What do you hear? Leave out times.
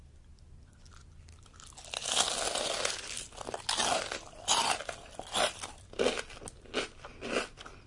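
Crunchy deep-fried tempura batter, mainly battered shrimp, being bitten and chewed.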